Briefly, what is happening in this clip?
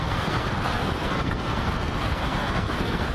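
Steady roar of wind rushing over an action camera's microphone mounted on the outside of a car at freeway speed, mixed with tyre and road noise. It stays even throughout, with no changes.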